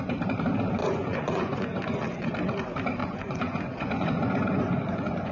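An engine idling with a steady, motorcycle-like rumble.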